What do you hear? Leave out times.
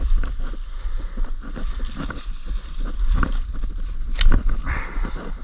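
Leaves and brush rustling with many small sharp clicks as branches are cut with hand loppers.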